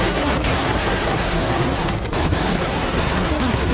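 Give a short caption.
Strong wind blasting across a phone microphone held out of a moving passenger train, with the train's running noise beneath it. The noise is loud and steady throughout.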